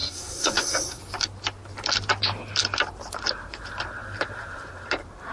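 Scattered light clicks and taps of a spark plug and its rubber boot being handled and pushed down into the cylinder head of a Mercury four-stroke outboard, with a brief rustle of handling noise near the start.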